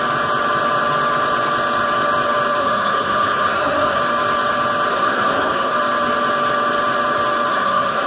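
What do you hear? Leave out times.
Homemade CNC lathe running steadily while its tool turns an aluminium ball, a constant machine whine with several steady tones over a noisy hiss of cutting.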